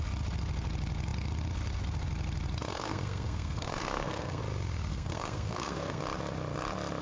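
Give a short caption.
Harley-Davidson Street Glide's V-twin engine through Rinehart 4.5-inch slip-on mufflers with DBX 4.5 baffles.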